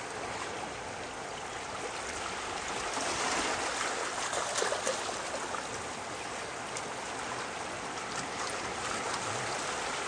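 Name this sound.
sea waves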